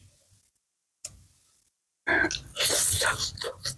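Close-miked crunchy chewing of crispy fried fish, which starts suddenly about two seconds in after near silence and goes on as a run of irregular crackling crunches.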